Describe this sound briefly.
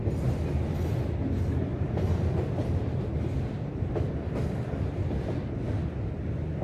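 Freight train of autorack cars rolling past: a steady rumble of steel wheels on rail, with scattered clicks as the wheels cross the rail joints.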